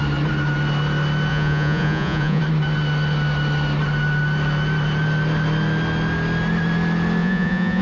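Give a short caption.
Audi S2-R's turbocharged five-cylinder engine running under load at race pace, its revs climbing slowly and easing back in long sweeps.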